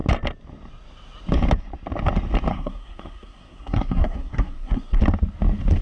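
Handling noise on a GoPro's microphone: a run of irregular knocks and bumps with a heavy low rumble as the camera is moved about and set on a cart.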